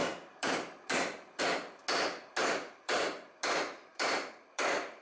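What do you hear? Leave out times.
Hammer striking a metal bracket clamped in a bench vise, bending it over.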